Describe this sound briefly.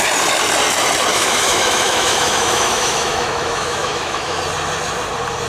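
Brushless electric RC truck hydroplaning across water.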